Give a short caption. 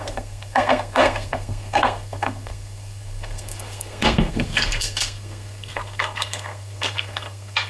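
Scattered small clicks, taps and rattles of a screwdriver, screws and plastic and metal parts being handled inside an opened iMac while an SSD and its bracket are secured.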